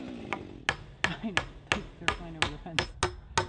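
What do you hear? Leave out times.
A chainsaw's engine winding down in pitch and fading.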